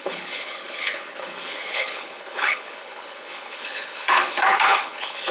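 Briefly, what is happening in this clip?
Sliced tomatoes being scraped off a wooden cutting board into a cooking pot: light scrapes and taps of the board and utensil against the pot.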